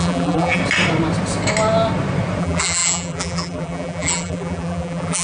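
Spoon stirring soup in a stainless steel pot, clinking against the pot four or five times over a steady low hum.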